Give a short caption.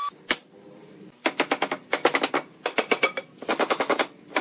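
Electric power tool whining at high speed, its pitch sagging as it bites into the wood and recovering as it frees up, again and again.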